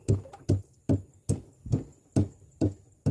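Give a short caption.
Wooden pestle pounding garlic cloves in a wooden mortar.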